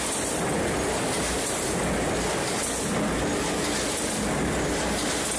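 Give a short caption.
Rotary pre-made-pouch packaging machine running while it fills pouches with rice cakes.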